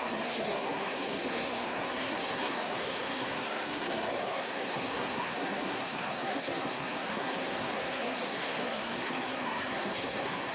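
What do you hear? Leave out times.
Union Pacific freight train of tank cars rolling past: a steady noise of steel wheels on rail with repeated clicking as the trucks cross rail joints.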